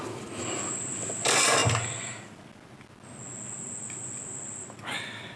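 Handling noise of a soldering iron and a flux tin being picked up and worked at a circuit board: a loud scrape-like rustle about a second in and a shorter one near the end. A thin high-pitched steady whine comes and goes in long stretches.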